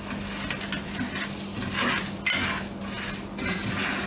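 Wooden spoon stirring powdered spice into hot mustard oil and seeds in a nonstick frying pan: repeated scraping strokes over a faint sizzle of the hot oil, with a sharp tap of the spoon about two and a half seconds in.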